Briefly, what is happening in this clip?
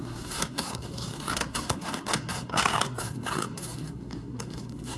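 Small scissors snipping through a paper-backed clear adhesive sheet in a long run of short cuts, with the sheet crinkling and rustling as it is handled and its backing peeled.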